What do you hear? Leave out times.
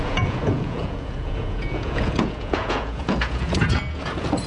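Scrap metal being thrown onto a scrap pile: repeated clanks and crashes of metal on metal at irregular intervals, over a steady low drone.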